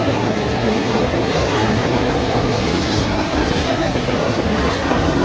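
Escalator running, heard while riding it: a steady mechanical rumble with the rattle of the moving steps.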